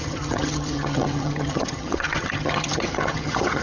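Footsteps on loose gravel and crushed stone: an irregular run of short steps, several a second.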